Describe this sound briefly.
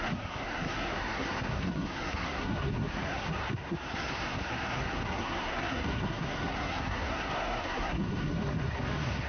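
Heavy diesel equipment engines running steadily at a low pace, their low end swelling louder a few times.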